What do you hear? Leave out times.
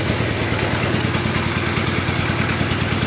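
The Kohler K321A 14 hp single-cylinder engine of a 1974 Cub Cadet 149 garden tractor running steadily with an even pulsing beat.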